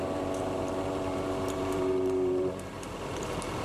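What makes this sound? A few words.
tone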